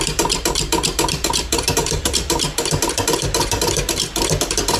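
Eggnog custard mixture being beaten hard by hand in a pan with a makeshift utensil instead of a whisk. The utensil clicks against the pan in a fast, even rhythm. This is the stage where the mixture is stirred constantly on the heat until it thickens.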